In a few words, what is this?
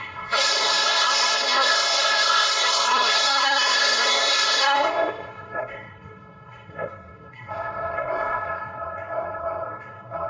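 train horn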